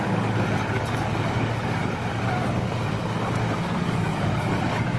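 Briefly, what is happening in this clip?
Diesel engines running with a steady drone: a small crawler bulldozer pushing soil among dump trucks, with a few faint clanks now and then.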